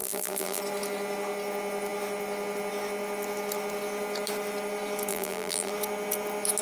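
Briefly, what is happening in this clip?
A steady electrical hum with faint, scattered clicks and light scraping of a metal teaspoon on a bowl and soft dough, as a chopped dill and garlic filling is spooned into the tops of unbaked buns.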